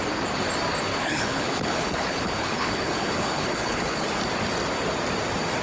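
Insects calling with a steady high-pitched drone over a faint outdoor hiss, with a couple of faint knocks between one and two seconds in.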